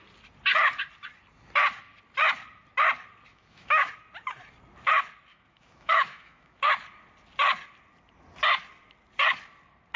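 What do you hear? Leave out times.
Norfolk terriers barking up at a squirrel in a tree.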